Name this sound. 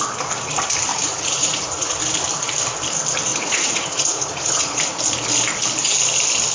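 water tap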